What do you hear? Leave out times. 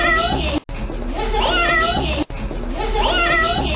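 A toddler saying a cat-like "meow", the same short clip looped over and over.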